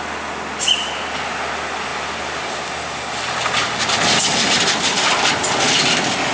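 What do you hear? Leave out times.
Heavy diesel trucks and other traffic driving past on a highway.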